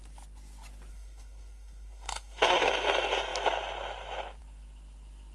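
Light clicks from the piano-key controls of a Siemens Trabant RC 601 portable cassette recorder. About two and a half seconds in, a loud burst of crackling comes from its small speaker, lasts about two seconds, then cuts off to a faint hum. This is the crackling upon turn-on that is one of this old recorder's faults.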